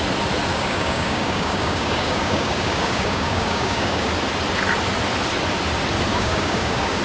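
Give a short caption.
Steady rushing noise of wind on the microphone, with a faint steady tone underneath.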